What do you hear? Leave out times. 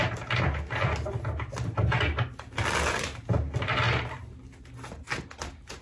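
A deck of tarot cards shuffled by hand.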